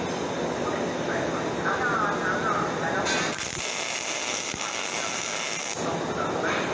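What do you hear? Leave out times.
MIG welding arc crackling and hissing in two runs.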